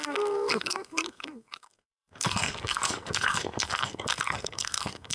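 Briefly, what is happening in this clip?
Augmented crunching and chewing sounds of a praying mantis eating a grasshopper: dense, irregular crackles that come in long stretches, broken by two short silent pauses.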